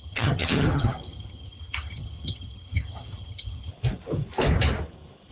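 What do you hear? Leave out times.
Kitten licking a treat from a plastic spoon: faint, quick licking clicks.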